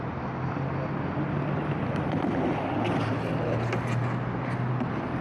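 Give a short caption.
Skate wheels rolling over hard ground as a steady rumble.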